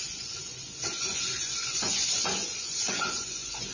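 Whole boiled eggs sizzling as they shallow-fry in hot sunflower oil with turmeric, with a wooden spatula scraping and knocking against the kadai a few times as they are turned. The sizzle grows louder about halfway through.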